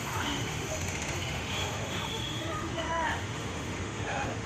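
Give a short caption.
Busy street traffic with two short vehicle horn honks.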